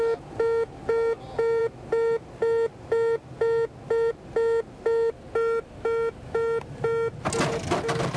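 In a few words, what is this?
warning horn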